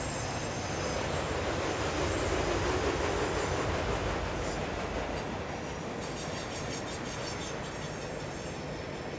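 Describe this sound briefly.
Freight cars rolling past on the rails.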